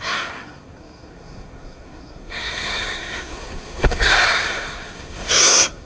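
A woman's breathing: four breaths, one short near the start, then a longer breath, a sharp gasp about four seconds in, and a quick final breath.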